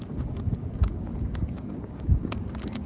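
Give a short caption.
Gulls calling.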